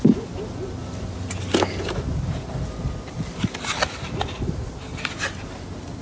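Scattered light clicks and knocks of a plastic scooter air box cover being handled and pulled off, the sharpest click just after the start.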